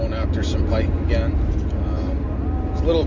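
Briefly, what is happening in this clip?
Steady low road rumble of a moving vehicle heard from inside the cabin, under a man's talking.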